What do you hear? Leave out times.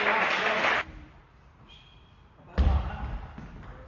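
Table tennis rally: the ball clicks sharply off rackets and the table, with short high pings.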